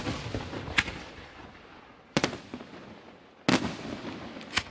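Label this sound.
fireworks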